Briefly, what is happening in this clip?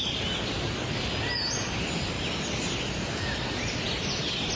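Small birds chirping, short rising and falling calls scattered over a steady background hiss.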